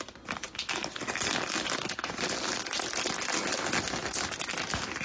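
Clear plastic packaging crinkling as a new line holder is unwrapped from it by hand, with many sharp crackles.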